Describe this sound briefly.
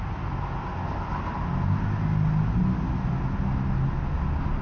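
Road noise inside a moving car's cabin at highway speed.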